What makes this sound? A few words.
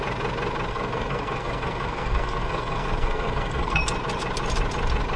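diesel engine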